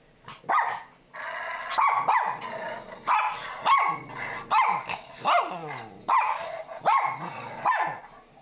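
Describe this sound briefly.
Dog barking and howling in repeated bouts, many of the calls sliding down in pitch, with short pauses between bouts.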